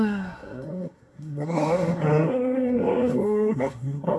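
Small dogs growling at one another, with a long low growl through the middle: warning growls between dogs squabbling over a warm spot.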